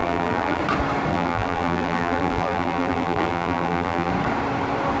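Boiled potatoes tipped from a glass bowl into a pan of pork stew and stirred in with a spatula, with two sharp knocks, about a second in and again past four seconds, over a steady hum.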